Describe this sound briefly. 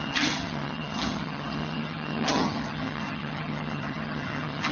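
Hands and forearms striking the wooden arms and trunk of a Wing Chun wooden dummy (mook jong): about nine sharp wooden knocks at irregular intervals.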